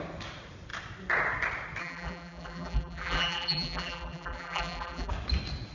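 Table tennis ball in play during a doubles rally: a string of sharp, irregular clicks as the celluloid ball strikes rackets and table, with a few short squeaks of shoes on the hall floor.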